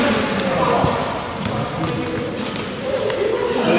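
Futsal ball being kicked and bouncing on an indoor court floor: a few sharp knocks, with short high squeaks of sneakers on the floor and the distant voices of players.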